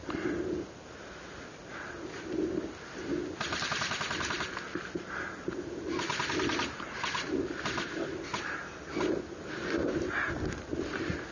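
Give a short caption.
Airsoft guns firing rapid full-auto bursts.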